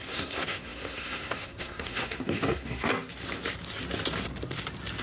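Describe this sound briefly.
Hands squeezing and kneading a thick fluffy slime: sticky squishing with many irregular crackling pops and clicks.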